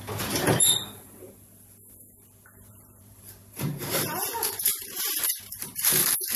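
A sharp metallic clack with a brief ring about half a second in, then a quiet gap, then from about halfway a run of clanks and scrapes as a gas cooker's oven door is opened and a metal baking tray is drawn out.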